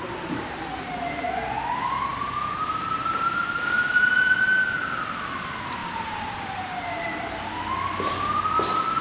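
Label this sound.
siren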